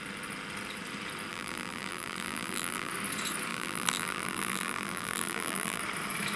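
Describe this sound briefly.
H0-scale model trams running on a layout: small electric motors whirring, with wheels clicking and rattling over the track.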